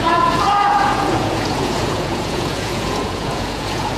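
Swimming pool hall ambience: a steady wash of reverberant background noise, with a brief voice in the first second.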